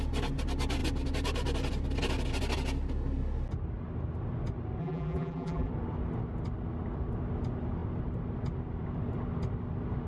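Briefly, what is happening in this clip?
Ice being scraped off a car windscreen in quick strokes, heard from inside the cabin over the steady hum of the idling car.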